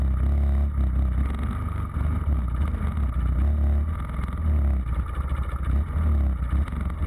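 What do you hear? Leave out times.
Dirt bike engine running and revving as it rides over a sandy motocross track, with heavy wind rumble on the bike-mounted camera's microphone.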